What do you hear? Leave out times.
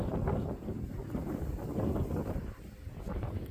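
Wind gusting across the microphone: a loud, uneven low rumble that rises and falls with each gust.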